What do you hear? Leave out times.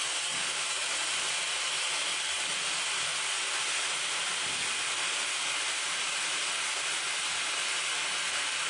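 Friction stir welding machine running its rotating tool through aluminium: a steady, loud hiss without breaks.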